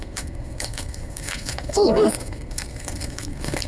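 Folded paper wrapping being unfolded and torn open by hand, with sharp crinkles and crackles throughout. A brief vocal sound about two seconds in.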